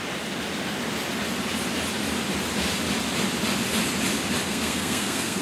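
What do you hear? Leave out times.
Freight cars rolling over a concrete railway bridge.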